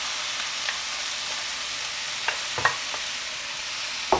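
Diced potato, carrot, shiitake mushroom and soy ham sizzling in hot oil in a frying pan, a steady hiss. A few light knocks against the pan come through it.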